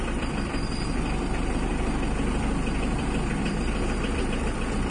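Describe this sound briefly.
Mitsubishi L300 pickup running in third gear with its jacked-up rear wheel driven off the ground: a steady drone of engine and drivetrain, run so that any rumble from a worn rear wheel bearing or differential can be heard.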